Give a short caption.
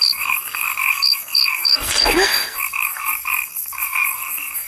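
Pond ambience of frogs croaking in a steady, pulsing chorus.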